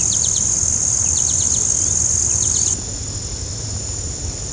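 Crickets trilling in summer woods: one steady, high-pitched drone. It drops in level a little past halfway and cuts off suddenly just before the end. Three small clusters of quick, short chirps sound over it.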